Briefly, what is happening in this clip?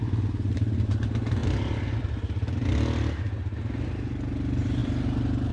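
ATV engine running steadily at low revs while driving along a brushy forest trail.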